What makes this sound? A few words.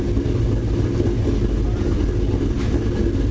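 truck engine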